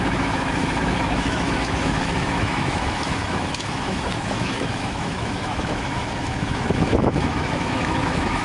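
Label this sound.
boat engine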